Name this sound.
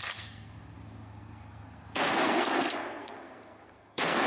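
shotgun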